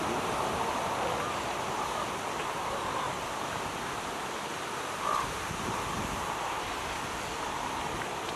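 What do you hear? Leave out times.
Steady ocean surf washing, with wind on the microphone and a few faint, short, pitched calls.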